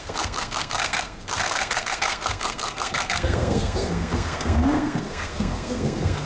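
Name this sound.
camera shutter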